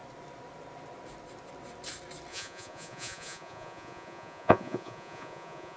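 A few short hissing sprays from an aerosol can of CA glue accelerator onto fresh super glue on a rubber tire, setting the glue's surface. Then a sharp knock, the loudest sound, with a smaller one after it, as the can is set down on a wooden table.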